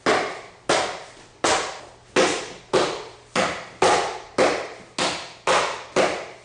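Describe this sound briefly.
Downward back-knuckle strikes on a cardboard striking target, landing with each step of the footwork.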